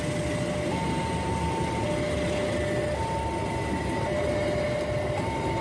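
Level-crossing warning alarm sounding a steady two-tone pattern, a higher and a lower tone taking turns about every second, over the low rumble of a passenger train's coaches rolling past.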